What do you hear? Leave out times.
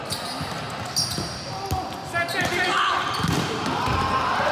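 Volleyball play in a large indoor sports hall.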